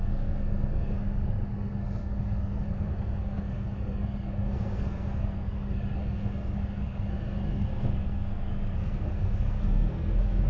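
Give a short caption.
A car driving on a wet street, heard from inside the cabin: a steady low rumble of engine and tyres with a constant hum.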